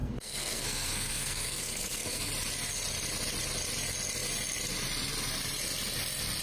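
Handheld angle grinder grinding the steel rear bumper of a truck: a steady high whine over a hissing grinding noise that cuts in abruptly about half a second in.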